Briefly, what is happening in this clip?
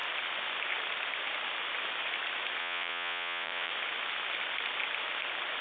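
Underwater reef ambience.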